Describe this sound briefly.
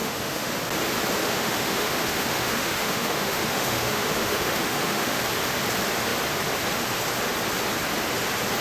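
Typhoon wind and driving rain over water gushing up out of a street storm drain.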